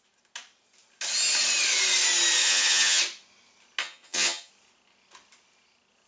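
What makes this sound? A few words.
cordless drill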